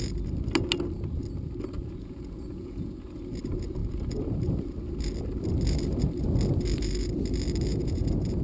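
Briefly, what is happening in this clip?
Bicycle riding over a rutted dirt road: a steady low rumble of tyres and wind on the microphone, with frequent small rattles and knocks as the bike goes over bumps.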